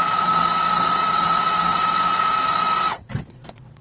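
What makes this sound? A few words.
blower motor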